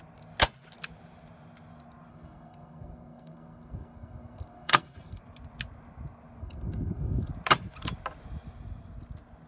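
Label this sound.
staple gun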